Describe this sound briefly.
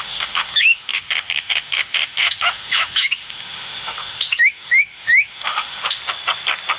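Javan myna singing vigorously: long runs of fast rattling chatter and clicks, mixed with short rising whistled notes and brief pauses.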